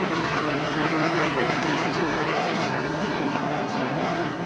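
Loud, steady engine noise with a thin, steady whine held through it.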